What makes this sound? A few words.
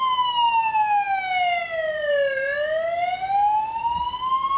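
ambulance siren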